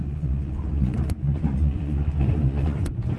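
Train running, a steady low rumble with two sharp clicks about two seconds apart.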